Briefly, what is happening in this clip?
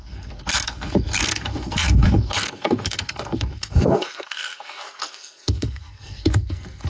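Ratchet wrench clicking as the 10 mm nuts holding a control unit are undone.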